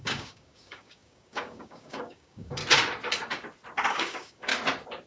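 Dry-erase marker strokes rubbing and squeaking on a whiteboard: a series of short strokes with pauses between them, the longest a little after two and a half seconds in.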